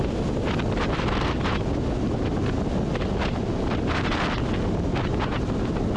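Heavy wind buffeting on the camera microphone of a motorcycle at riding speed: a steady low rush with irregular gusts, loud enough to bury the engine.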